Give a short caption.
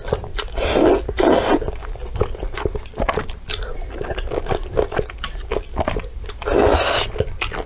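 Close-miked eating of spicy soupy instant noodles: wet slurps as the noodles are sucked up, with chewing and smacking mouth clicks between.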